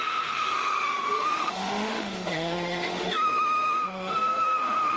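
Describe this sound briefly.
Two drag-racing cars idling at the line.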